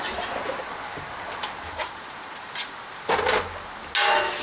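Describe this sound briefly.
Scallops and vegetables sizzling on a hot flat-top griddle while a metal spatula and fork scrape and clack against the steel plate. The clicks come scattered throughout.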